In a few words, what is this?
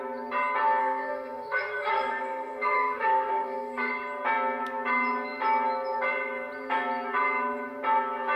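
church bell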